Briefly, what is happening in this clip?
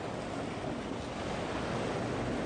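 Outboard motors running at speed over choppy inlet water, their low hum under the rush of waves, hull spray and wind buffeting the microphone.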